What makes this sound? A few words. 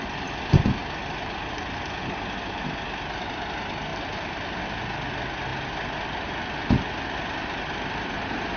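fire engine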